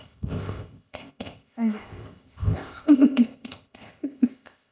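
A Y-shaped vegetable peeler scraping strips of tough skin off a hard pumpkin in a series of quick strokes. A short "ay" comes about two seconds in, and brief voiced grunts about three seconds in, the loudest sound here. The sound cuts off abruptly a little before the end.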